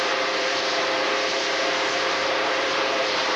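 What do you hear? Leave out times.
Steam locomotive whistle blowing one long steady blast over the noise of the moving train.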